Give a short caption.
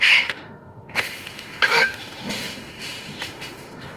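Metal spatula scraping and knocking against an iron tawa while an egg paratha is lifted and turned, a handful of sharp clatters over a low steady hiss.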